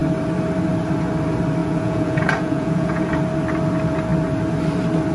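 Steady drone of a commercial kitchen with its gas range burning, carrying a constant whining tone. A brief knock comes about halfway through.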